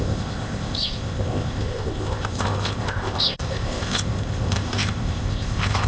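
A fly buzzing close by, its pitch wavering as it circles, with a few short scratchy strokes and two brief high chirps.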